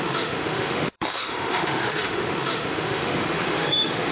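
Steady rumble of roadside traffic, with a few faint clicks.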